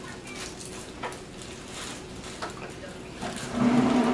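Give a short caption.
Craft supplies handled on a tabletop.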